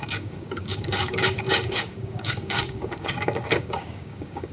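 Ratchet with a 10 mm socket clicking in quick runs of sharp ticks as it backs out a bolt on the lawn mower engine's cover. The clicking thins out and stops a little before the end.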